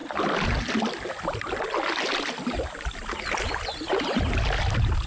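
Kayak paddle strokes: the blade dipping and pulling through calm water with irregular splashing and dripping, and an occasional light click or knock. A brief low rumble comes in about four seconds in.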